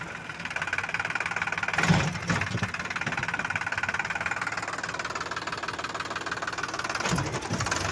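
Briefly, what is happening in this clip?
Sonalika DI 740 III tractor's diesel engine running while the tractor is stuck in soft soil, its pitch rising and falling as it is revved. About eight sharp knocks break in along the way.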